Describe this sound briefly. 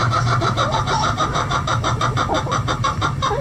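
Domestic hens clucking and calling.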